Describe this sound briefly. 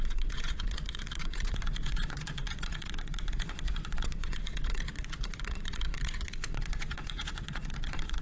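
Fast, continuous typing on a KBD8X MKII custom mechanical keyboard in a polycarbonate top and bottom case, with a brass full plate, stock Gateron Yellow linear switches and GMK 9009 ABS keycaps; the polycarbonate case gives the keystrokes a hollow sound.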